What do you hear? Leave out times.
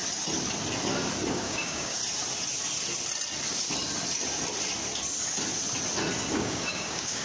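Machinery of an automatic pressure cooker production line running.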